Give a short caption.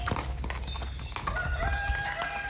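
Horse walking on a dirt and gravel track, its hooves clip-clopping irregularly, with birds singing.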